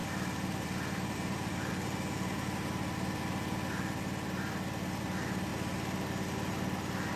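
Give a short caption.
Portable milking machine running while milking a cow: the vacuum pump's motor gives a steady hum, with a rhythmic pulsing over it for most of the time.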